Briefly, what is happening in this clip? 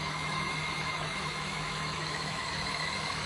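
Makita DRC200 cordless robotic vacuum cleaner running: a steady low hum with a thin, constant whine above it.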